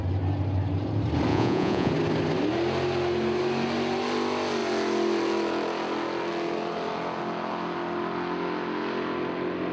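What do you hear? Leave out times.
Drag-racing car engines running steadily at the starting line.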